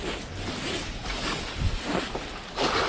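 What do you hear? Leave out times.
Wind on the microphone and small waves slapping against a boat hull.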